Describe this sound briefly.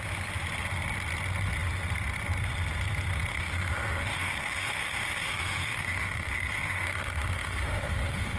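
Steady wind rushing and buffeting on the microphone from the airflow of a parachute descent under an open canopy: a low rumble with a hiss over it, swelling and easing slightly but never stopping.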